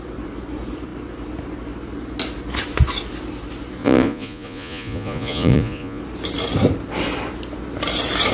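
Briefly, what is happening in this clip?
A utensil knocking and scraping against a ceramic mixing bowl as whipped cream is scooped in.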